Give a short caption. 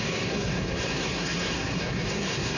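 Covered hopper cars of a long freight train rolling past at close range.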